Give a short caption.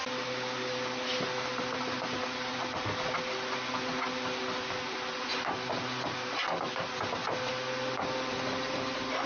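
Electric detail sander running with a steady high whine.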